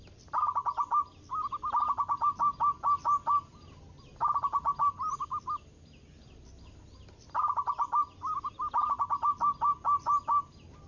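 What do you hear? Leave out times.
Zebra dove (perkutut) singing.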